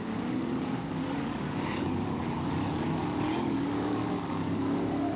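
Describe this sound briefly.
Brisca F1 stock cars' V8 engines racing around a shale oval, several engines at once, their pitches rising and falling as the cars go through the turns and down the straights.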